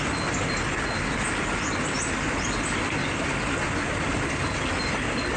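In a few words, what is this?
chirping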